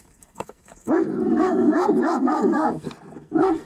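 A dog barks in a fast, wavering run lasting about two seconds, starting about a second in, then gives one short bark near the end.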